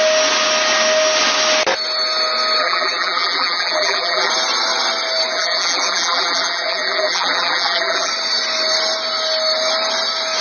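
Steady whine of an electric appliance motor, such as a vacuum cleaner, with a held tone over a rushing hiss. About one and a half seconds in it switches abruptly to a quieter but similar motor whine whose tone wavers slightly.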